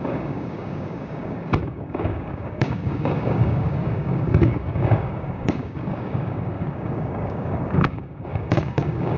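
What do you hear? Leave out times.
Fireworks display: aerial shells bursting in an irregular string of sharp bangs, some twenty-five of them, over a steady low rumble.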